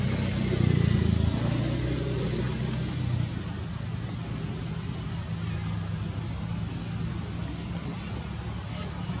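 A motor vehicle's engine running steadily nearby, a low hum that swells briefly about a second in. A thin, steady high-pitched whine sits over it.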